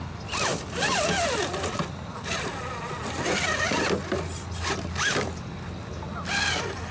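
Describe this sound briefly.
Electric motor and gear drive of an RC rock crawler whining in short bursts of throttle, the pitch rising and falling as it climbs over rocks.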